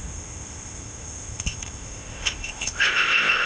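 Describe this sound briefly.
Action camera beeping.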